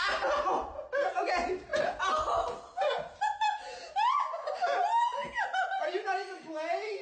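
People laughing loudly, in quick choppy bursts at first and then in drawn-out gliding squeals and cries over the second half.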